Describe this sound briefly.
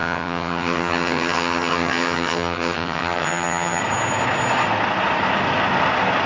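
Ambulance siren over steady heavy highway traffic.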